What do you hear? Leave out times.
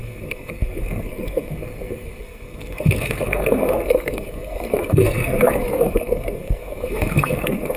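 Muffled underwater sound from a camera in its waterproof housing just below the sea surface: water sloshing and gurgling.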